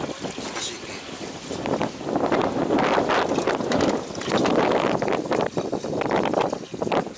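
Water running from a hose into a plastic jug, weaker at first and heavier from about one and a half seconds in, with wind noise on the microphone.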